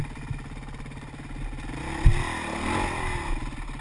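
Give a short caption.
Dirt bike engine running on a rough trail, heard from an on-board camera, its pitch rising and falling with the throttle. Several sharp knocks cut through it.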